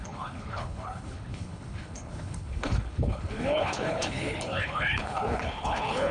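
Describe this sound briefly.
Voices of spectators and players at a baseball game.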